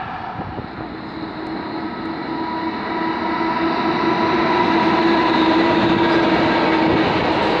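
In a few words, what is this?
freight train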